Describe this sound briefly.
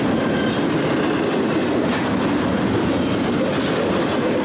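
Double-stack intermodal container train rolling past: a steady, loud rumble of steel wheels on rail.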